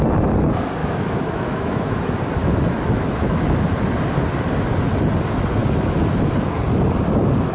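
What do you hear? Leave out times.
Ocean surf breaking and washing up a sand beach in a steady wash of noise, with wind buffeting the microphone.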